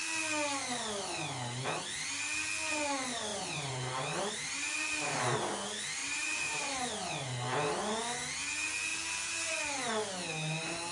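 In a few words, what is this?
rotary tool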